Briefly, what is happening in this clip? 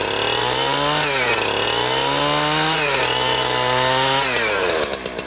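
Two-stroke chainsaw cutting a small V notch into a bent-over spring pole.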